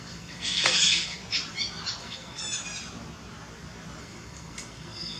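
Intermittent short, high-pitched animal chirps and squeaks, with one sharp falling squeal about half a second in.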